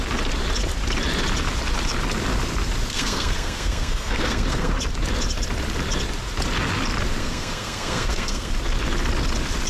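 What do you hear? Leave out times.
A 170 mm-travel enduro mountain bike riding fast down rough, rocky singletrack, heard from a mounted action camera: tyres crunching over dirt and rocks and the bike rattling and knocking over many quick impacts, with wind rumbling on the microphone.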